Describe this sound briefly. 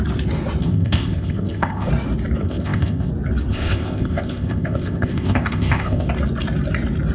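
A Cane Corso eating raw meat from a stainless steel bowl: wet chewing, smacking and slurping, with frequent small irregular clicks and crunches as it works through raw chicken backs and liver.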